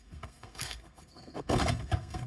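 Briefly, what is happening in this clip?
Cordless drill-driver backing out the center-console screws and bolts in three short runs, each starting with a rising whine. Between them, sharp clicks and clatter of plastic trim being pried loose and handled.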